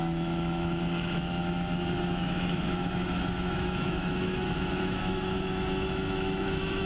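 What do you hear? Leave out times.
BMW S1000RR's inline-four engine running at high speed with no gear changes.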